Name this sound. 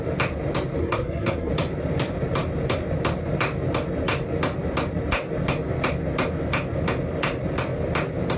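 hammer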